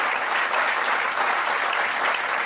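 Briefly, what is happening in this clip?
Audience applauding.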